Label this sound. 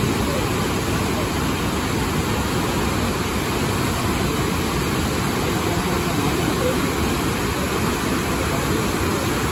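river rapids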